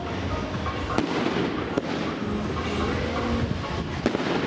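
Fireworks going off: sharp bangs of bursting shells about a second in, at two seconds and again just past four seconds, over a steady din.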